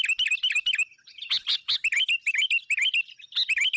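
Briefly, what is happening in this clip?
Sooty-headed bulbuls chattering and calling in rapid, noisy bursts with short pauses between them: agitated calls of the kind played as a trapping lure to draw in rival bulbuls. A faint steady high tone runs behind the birds.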